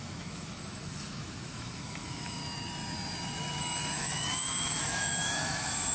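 GA8 Airvan foam RC model plane's motor and propeller whining in flight, a thin high whine that rises in pitch and grows slightly louder about four seconds in.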